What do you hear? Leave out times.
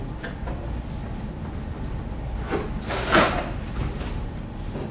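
Plastic clicks and clunks of a multifunction copier's document feeder and top cover being handled.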